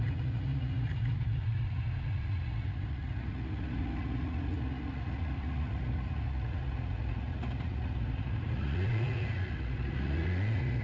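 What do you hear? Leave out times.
600 cc inline-four sport bike engine under way.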